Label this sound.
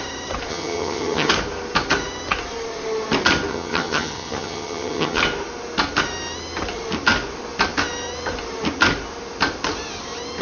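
forging press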